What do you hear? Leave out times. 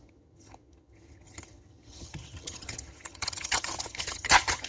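Plastic wrapper of a 2022 Donruss football card pack being torn open and crinkled by hand.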